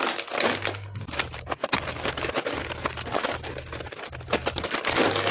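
A plastic courier mailer bag crinkling and rustling as it is handled and slit open with a snap-off utility knife, in irregular crackly bursts.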